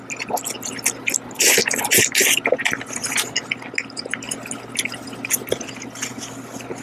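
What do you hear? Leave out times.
Close-miked eating of saucy jjajang noodles: wet chewing and lip smacks.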